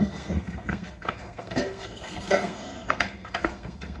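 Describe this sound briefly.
Boxer dog eating boiled chicken in broth from a stainless-steel bowl: wet chewing, smacking and slurping, with irregular clicks against the bowl.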